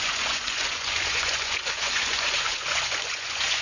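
Rainwater gushing out of drainage holes in a stone retaining wall and splashing onto wet paving: a steady rush and splatter of running water, dipping briefly just before the end. The water is runoff forced out of the wall's foundations by heavy rain.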